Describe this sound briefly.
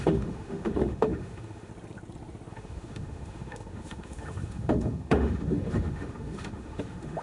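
Fishing net being hauled by hand into a wooden boat: scattered knocks and rustles of the net and line against the wooden hull.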